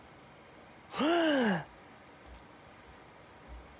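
A man's short voiced sigh about a second in, its pitch rising briefly and then falling away.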